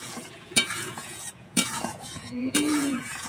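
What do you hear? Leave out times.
Metal spatula stirring and scraping in a metal karahi of boiling jaggery syrup.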